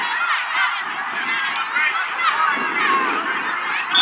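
A flock of birds calling, many honking calls overlapping throughout.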